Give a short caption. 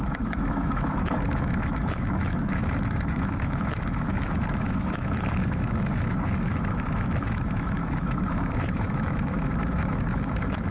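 Mountain bike rolling down a dirt road: a steady rumble of tyres on packed dirt and gravel mixed with wind noise, close on an action camera's microphone.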